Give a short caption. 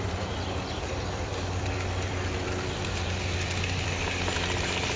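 Model railroad train running on its track.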